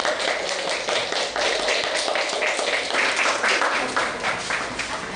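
A small audience clapping: many quick, irregular claps.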